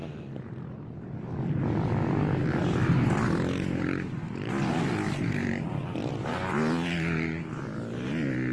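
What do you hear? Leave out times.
Motocross bikes racing past one after another on a dirt track, their engines revving up and dropping back again and again as riders shift and take the jump, swelling and fading with each pass.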